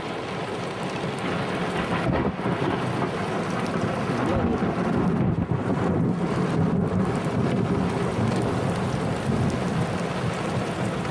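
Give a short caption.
Rainstorm beating on a vehicle, heard from inside the cabin.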